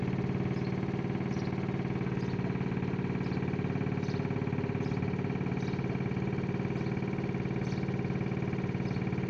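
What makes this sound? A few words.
motor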